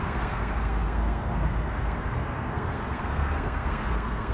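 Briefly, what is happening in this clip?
Steady road-traffic noise from cars on the freeway below the overpass.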